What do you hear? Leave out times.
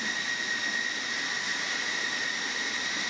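Steady machine noise with a constant high whine, loud enough to mask the hippo's snorting as it eats hay.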